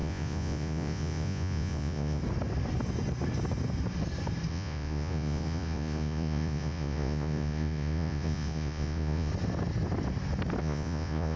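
1986 Toyota pickup truck driving steadily, its engine running through a straight-pipe exhaust with no catalytic converter, mixed with road noise and wind buffeting the microphone.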